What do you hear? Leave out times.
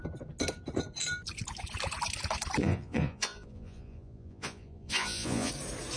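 Kitchen-sink cleaning sounds.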